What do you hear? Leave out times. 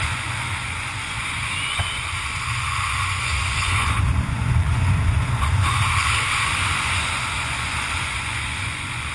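Wind buffeting a GoPro's microphone during a descent under an open parachute.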